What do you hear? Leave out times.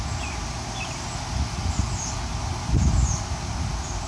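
Small songbirds giving short, high chirps in scattered little clusters, over a low rumble with a few bumps on the microphone.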